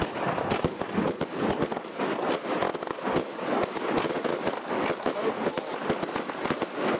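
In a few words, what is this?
firework battery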